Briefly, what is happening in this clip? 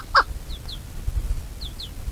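A partridge giving its repeated clucking call.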